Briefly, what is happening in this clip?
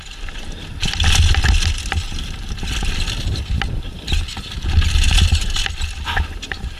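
Mountain bike ridden fast down a dirt and root-strewn trail, heard from a camera mounted on the rider or bike: wind buffeting the microphone and tyres running over dirt, with frequent sharp knocks and rattles from the bike as it hits roots and bumps.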